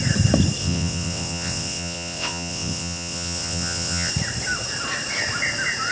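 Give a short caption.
Birds chirping in quick runs over a steady high-pitched hiss and a thin, steady whistle-like tone. Low rustling and knocking now and then as the bamboo trigger sticks are handled in the sandy hole, with two abrupt breaks in the sound.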